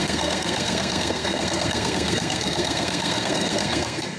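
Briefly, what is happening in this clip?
Usha Janome Excella electric sewing machine running at speed, doing embroidery stitching on hooped cloth.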